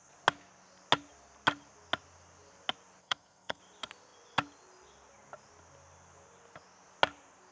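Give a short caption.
Small hatchet chopping and shaving a strip of bamboo against a wooden log.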